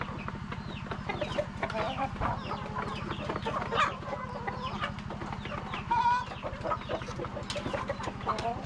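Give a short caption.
Chickens clucking and calling again and again, many short calls overlapping, over a steady low hum.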